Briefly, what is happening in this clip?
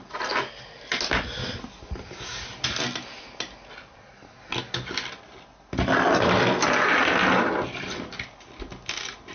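Plastic K'nex pieces clicking as rods are snapped into connectors and set down on a wooden table: irregular sharp clicks and taps.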